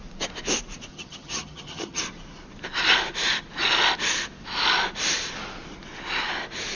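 A woman crying: short sniffs and catches of breath, then from about three seconds in a run of louder, gasping sobs.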